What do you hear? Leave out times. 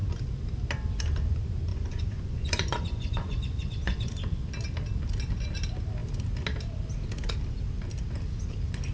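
Metal clicking and clinking as lug nuts are worked on a car's wheel hub by hand and with a wrench.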